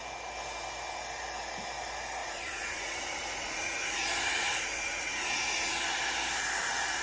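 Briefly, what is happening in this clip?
Revlon hot-air styling brush, its brush head pulled off, used as a blow dryer: a steady rush of air with a faint high whine, swelling and dipping a little as it is swept back and forth to push and dry alcohol ink on the paper.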